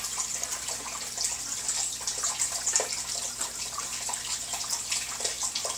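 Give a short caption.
Peahens pecking dog kibble out of a stainless steel bowl: many small irregular clicks and taps of beaks on kibble and metal, over a steady high hiss.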